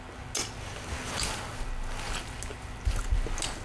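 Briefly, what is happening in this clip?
Close-up chewing and mouth sounds of someone eating fried chicken wings, with scattered sharp wet smacks.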